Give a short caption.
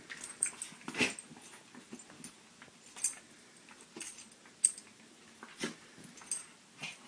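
A husky and a miniature pinscher play-wrestling.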